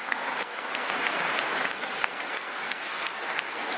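A church congregation applauding, many hands clapping in a steady, dense patter.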